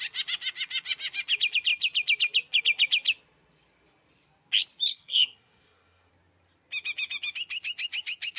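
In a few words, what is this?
leafbird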